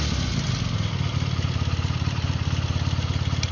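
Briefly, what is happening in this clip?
A 1977 Triumph Bonneville T140V's parallel-twin engine idling.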